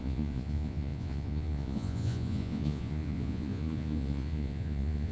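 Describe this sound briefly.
Passenger coaches of a State Railway of Thailand ordinary train rolling past at close range: a steady low rumble of wheels on rail, with a few light clicks and faint squeals now and then.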